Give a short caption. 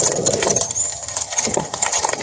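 Wooden spatula stirring and scraping fried rice with egg in a metal wok over a wood fire.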